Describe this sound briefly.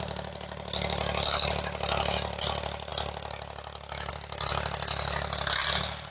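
Long 350 tractor engine running steadily while pulling a disc harrow over plowed ground, growing fainter as it moves away.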